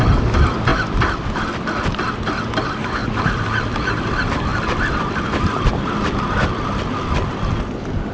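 Wind buffeting the microphone and small waves lapping against a plastic kayak hull, with many small ticks and splashes throughout.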